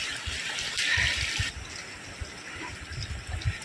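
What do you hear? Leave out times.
Steady hiss of rushing water from a mountain stream, with low wind rumbles on the microphone now and then.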